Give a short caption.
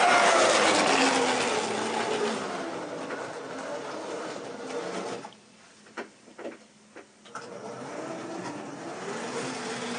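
Model railway trains running on sectional track: small electric motor whine with wheels clicking and rattling over the rail joints.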